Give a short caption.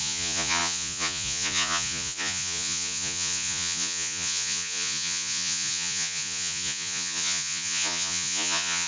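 Ground pork frying in oil in a pan, sizzling steadily.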